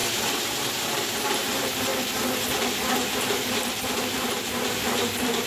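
Dog Trotter K9 slat mill turning under a running dog: its slats and rollers make a steady, rapid clatter like a rolling train.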